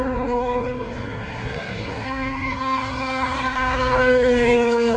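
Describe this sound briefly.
Radio-controlled model airplane's motor and propeller droning steadily as it flies.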